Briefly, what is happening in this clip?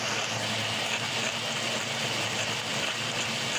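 Electric blender running steadily at full speed, churning a mango milkshake into a whirling vortex, with a steady motor hum under the churning.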